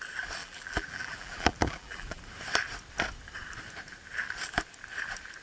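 Footsteps crunching on shingle and gravel, with irregular sharp clicks and scrapes every half second or so.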